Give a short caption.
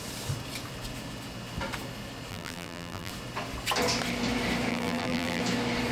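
Steady electric machine hum.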